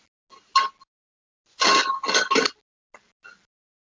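Short knocks and clinks of objects being handled close to the microphone: one about three quarters of a second in, then a quick run of three about two seconds in.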